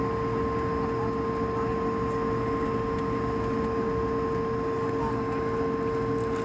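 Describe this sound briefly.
Cabin noise of an Airbus A220-300 (Bombardier CS300) taxiing, heard by the window over the wing: a steady low rumble from its idling Pratt & Whitney PW1500G geared turbofans, with a steady two-note hum on top.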